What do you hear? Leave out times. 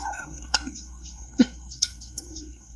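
Very young orphaned kitten mewing as it is hand-fed from a small feeding bottle.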